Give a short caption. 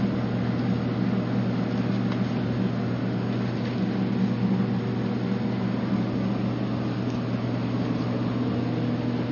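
Steady machine hum with a low drone, unchanging throughout.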